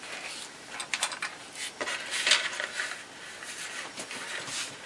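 Thin plastic pieces handled on a cardboard-covered workbench: light clicks, taps and short scraping rustles, the loudest about two and a half seconds in.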